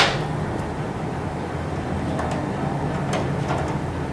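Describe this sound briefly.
Clicks and knocks of an HDMI cable's plug and cable being handled and fitted into a port on the back of a TV.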